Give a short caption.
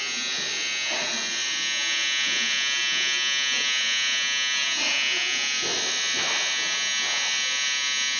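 Electric permanent-makeup pen running with a steady, high-pitched buzz while implanting pigment into an eyebrow.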